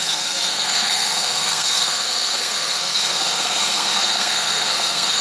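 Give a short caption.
Horizontal band sawmill running.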